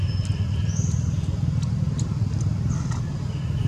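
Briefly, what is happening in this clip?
Outdoor ambience.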